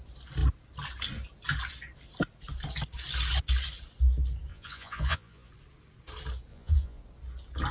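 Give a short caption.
Soapy foam sponges squeezed and swished in a sink of sudsy water: irregular wet squelches, splashes and drips.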